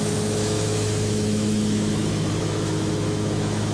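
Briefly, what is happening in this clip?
Gravely zero-turn mower's engine running steadily at a constant pitch while mowing.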